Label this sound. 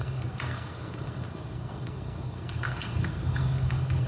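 computer keyboard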